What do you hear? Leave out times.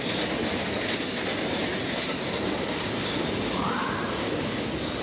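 R179 subway train passing through an elevated station.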